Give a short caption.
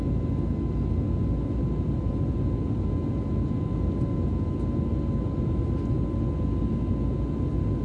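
Steady roar of a jet airliner's engines and airflow in flight, heard inside the passenger cabin, with a thin steady whine over it.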